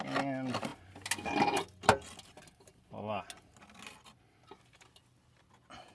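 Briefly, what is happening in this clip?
Light metal clinks and knocks as an aftermarket exhaust downpipe is held up and worked onto its flange studs under the car.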